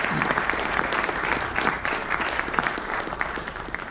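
Audience applauding: many hands clapping in a dense, steady patter that begins to die down at the end.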